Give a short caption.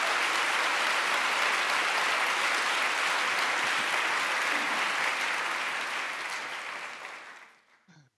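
Large audience applauding in a lecture hall, steady and sustained.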